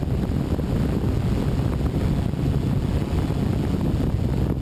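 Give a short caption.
Tarot 690S hexacopter's motors and propellers running steadily in flight, heard loud and close through the camera carried on the craft, a continuous low hum under rough rushing noise.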